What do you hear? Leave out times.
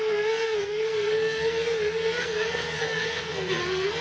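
Off-road racing buggy engines revving hard at high revs on a dirt track, the pitch wavering and dipping briefly a few times as the throttle is lifted and reapplied.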